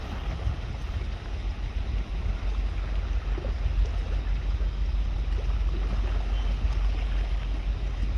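Steady seaside ambience: a constant low rumble of wind with the wash of waves, and no clear birdsong.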